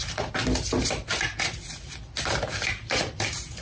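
Tarot cards being shuffled and handled by hand: a run of short, irregular swishes and flicks of card stock.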